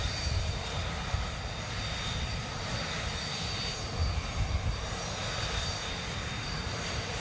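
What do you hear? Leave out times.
F-35B Lightning II's Pratt & Whitney F135 jet engine holding at low power with a steady high whine.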